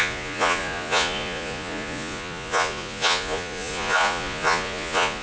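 Homemade white Fevicol-glue slime being pressed and folded under the fingers, giving sharp little clicks and pops, about eight in all, in quick runs of two or three about half a second apart.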